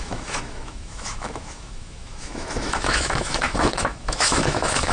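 Handling of a Blu-ray case and its cardboard slipcover: plastic crinkling, card rustling and light clicks, busiest in the second half.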